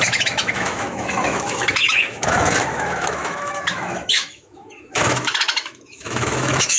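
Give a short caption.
A flock of budgerigars chirping and chattering, with repeated loud rustling bursts in between.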